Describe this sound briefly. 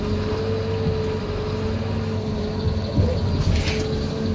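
John Deere 810E forwarder running steadily, heard from inside its cab: a constant engine drone with a wavering whine on top.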